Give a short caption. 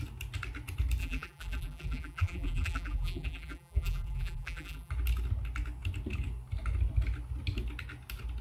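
Fast, continuous typing on a split mechanical keyboard fitted with silent tactile switches (Boba U4 stems, unlubed), SA-profile keycaps and a 3D-printed case: a dense, irregular stream of muted keystrokes with a low thud to each press.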